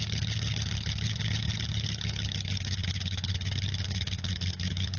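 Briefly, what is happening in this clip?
Belly-tank lakester race car's engine idling steadily.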